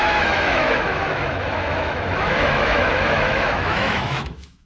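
Handheld power drill boring through the metal floor of a pickup bed, enlarging a pilot hole to 11/16 inch. Its motor whine holds steady but sags and wavers in pitch as the bit bites, then stops a little after four seconds in.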